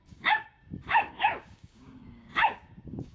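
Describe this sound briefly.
A German Shepherd puppy gives a string of short, high barks.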